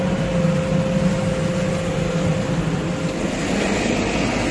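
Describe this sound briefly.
JCB 3DX backhoe loader's diesel engine running under load while its bucket works in a steel tipper body.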